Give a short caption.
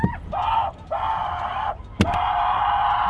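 A man screaming in panic.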